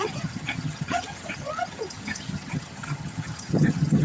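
Short high-pitched squeaks and yips from a warthog and Yorkshire terriers at play, coming thick and fast in the first two seconds. Louder low bursts start just before the end.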